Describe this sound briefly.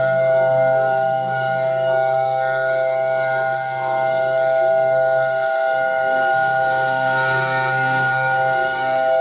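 Federal Signal Thunderbolt 1000T rotating outdoor warning siren sounding its Alert signal: a loud, steady chord-like tone at a fixed pitch that swells and fades slowly as the horn turns.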